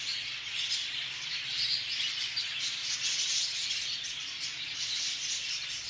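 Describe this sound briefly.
A flock of budgerigars chattering: many short chirps and warbles overlapping into a steady, dense twitter.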